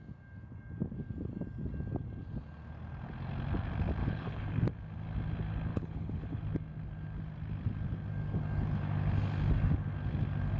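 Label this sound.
airplane engine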